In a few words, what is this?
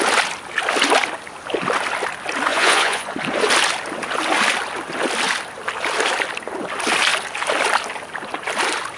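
wading footsteps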